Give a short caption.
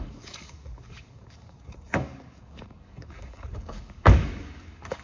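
Car doors of a Jaguar XE sedan being shut and opened.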